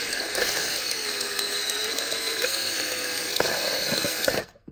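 Electric drill running, spinning a steel guitar string inside the blocked tube of a vintage Atomic coffee machine to grind out the limescale blockage. Its steady whine dips and rises slightly, then stops abruptly about four seconds in.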